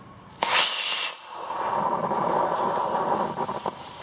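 A model rocket motor ignites on a hand-held launcher with a sudden loud whoosh about half a second in. It then keeps burning with a steady hiss and crackle instead of flying off, because the rocket is stuck on the launcher.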